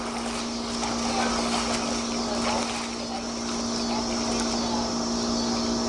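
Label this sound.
swimming splashes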